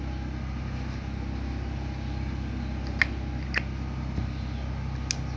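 Three light, sharp clicks from a small gold-capped bottle being handled, two close together a little past the middle and one near the end, over a steady low hum.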